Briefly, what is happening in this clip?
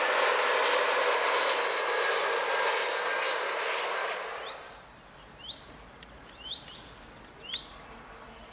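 Turbofan engines of an Airbus A321 on landing approach flying past: a loud rushing noise with whining tones that slowly fall in pitch.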